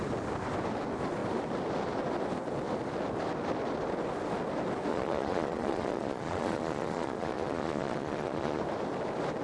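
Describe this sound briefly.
Strong wind buffeting the microphone, steady and loud, over the rushing wash of rough surf surging against a stone sea wall.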